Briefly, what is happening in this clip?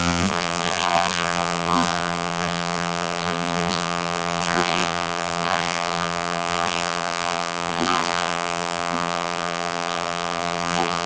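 Engine of a water pump running steadily while it pumps water out of a pond through a hose.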